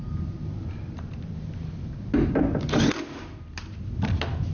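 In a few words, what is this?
power drill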